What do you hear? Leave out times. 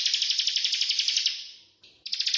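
Ciblek kristal (bar-winged prinia) singing.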